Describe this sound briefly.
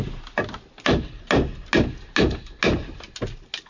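Jungle knife chopping into a green bamboo pole.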